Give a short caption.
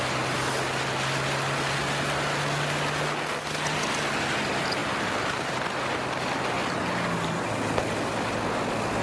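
Motorcycle engine running at cruising speed, heard from the rider's seat with wind rushing over the microphone.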